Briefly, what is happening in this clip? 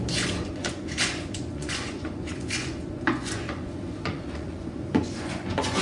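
Knife slicing rolled collard green leaves on a cutting board: irregular knocks of the blade striking the board, with a few louder strikes late on.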